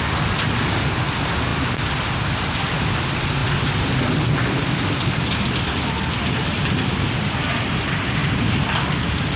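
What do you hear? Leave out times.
Steady rain falling on a paved courtyard, with a few sharp drip ticks close by.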